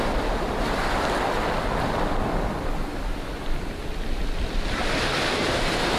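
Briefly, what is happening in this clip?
Waves breaking on a shingle beach.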